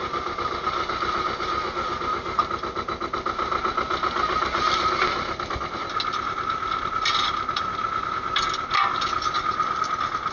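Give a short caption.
Small Antonio Carraro tractor's engine running steadily, with a fine even pulse and a steady hum. Over it come a few sharp metallic clanks and chain rattles from the forestry winch.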